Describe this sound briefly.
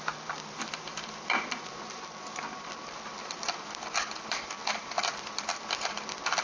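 A 3x3 Rubik's cube turned fast during a speedsolve: an irregular clatter of plastic layer turns, in quick runs broken by short pauses, over a faint steady hum.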